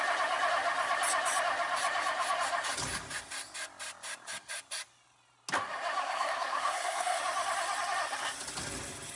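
A 1959 Lincoln's 430 V8 being cranked by its starter in two tries of about three seconds each, the engine coughing briefly without catching. It will not start because the carburetor float bowl is empty of fuel.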